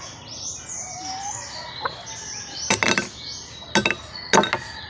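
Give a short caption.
Chickens.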